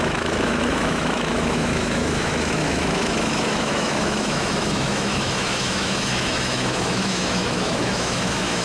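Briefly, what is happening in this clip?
Bell 429 twin-turbine helicopter running on the ground with its main and tail rotors turning. There is a steady turbine whine over the rotor noise.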